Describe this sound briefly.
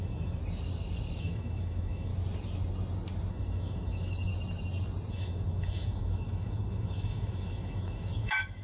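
Steady low outdoor rumble with faint bird chirps.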